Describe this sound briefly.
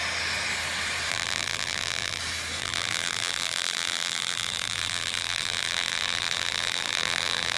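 CNC plasma cutting torch cutting 12 mm steel plate: a loud, steady hiss of the plasma arc and its gas jet.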